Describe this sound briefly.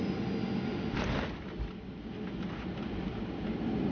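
Cabin noise of a Boeing 737-800 rolling out on the runway after landing.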